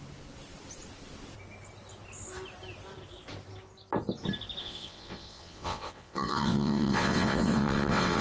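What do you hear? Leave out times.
Cups, dishes and kitchen utensils clinking and clattering while coffee is made.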